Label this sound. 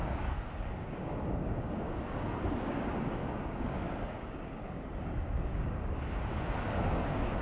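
ocean surf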